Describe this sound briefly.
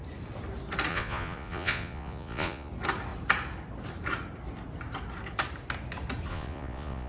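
Irregular clicks and knocks of a small piece being pushed along the track of a children's wooden activity wall panel.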